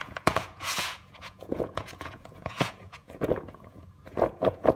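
Boiled potato strips being tossed and shaken in gram flour in a bowl to coat them for frying: a run of irregular soft knocks and rustles as the floured fries tumble against the bowl, with a brief hiss about a second in.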